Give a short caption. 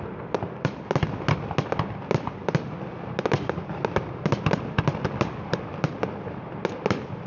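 Aerial fireworks display.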